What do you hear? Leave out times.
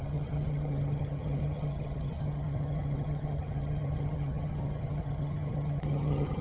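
Car engine idling steadily.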